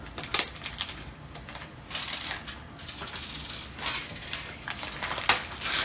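Gift wrapping paper crinkling as it is handled and pulled off a small present: irregular crackles and clicks, the sharpest about five and a half seconds in.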